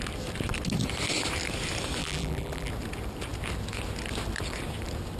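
Cats crunching dry kibble right beside the microphone, with a few loud sharp knocks about a second in.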